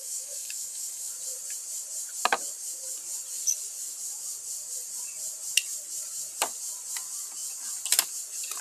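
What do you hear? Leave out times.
A backpack being handled and packed.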